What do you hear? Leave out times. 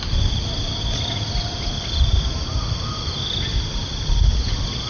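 Steady, high-pitched chirring of insects.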